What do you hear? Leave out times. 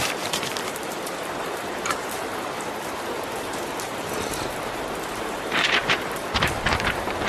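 Steady rain hiss.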